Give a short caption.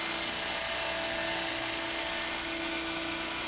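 Thunder Tiger Innovator MD 530 RC model helicopter in flight: its motor and rotors give a steady high whine that holds one pitch, with a slow swishing in the upper range that comes and goes as it moves about.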